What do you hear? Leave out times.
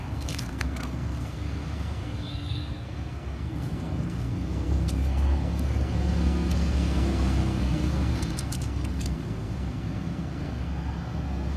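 Plastic toy packaging being handled and opened, with scattered sharp clicks and crackles, over a steady low rumble.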